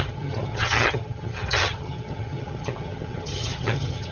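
Sandwiches frying in butter in two frying pans on a gas stove, giving a few short hissing spatters over a steady low hum.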